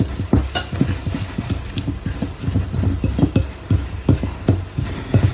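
Hands mixing and pressing sticky ANZAC biscuit dough in a glass bowl, giving irregular soft knocks, several a second, as fingers and dough hit the bowl.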